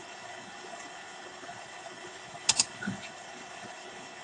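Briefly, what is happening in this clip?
Computer mouse clicking.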